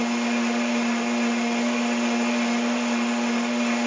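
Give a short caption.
Omni Blender countertop blender running on high, its six-blade wet/dry blade chopping a whole grapefruit, strawberries, carrot, pumpkin seeds and water into a smoothie.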